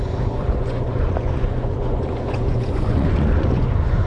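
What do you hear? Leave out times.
Wind buffeting the microphone in a steady low rumble.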